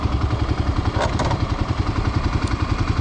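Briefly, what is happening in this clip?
Kawasaki KLX300's single-cylinder four-stroke engine idling steadily, its exhaust pulsing evenly.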